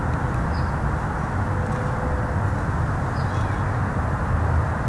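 Outdoor background noise: a steady low rumble with a couple of faint, short bird chirps.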